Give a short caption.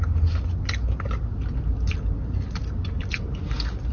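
A person chewing a mouthful of soft powdered-sugar cake donut close to the microphone: scattered small wet clicks and smacks of the mouth over a steady low hum.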